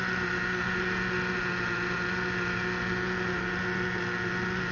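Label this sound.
RC nitro engine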